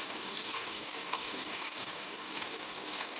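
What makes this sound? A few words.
frying fat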